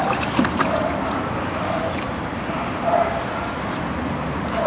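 Small terrier splashing and sloshing about in the muddy water of a plastic paddling pool, with scattered splashes in the first second, over a steady background hiss.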